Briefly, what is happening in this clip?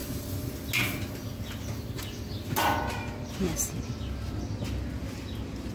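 A fork scraping and tapping on a metal comal as roasted nopales are lifted onto a plate: a few light clicks and knocks.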